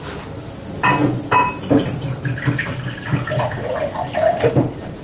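A few sharp clicks as the plastic water bottle's cap is opened, then water poured from the bottle into a glass tumbler.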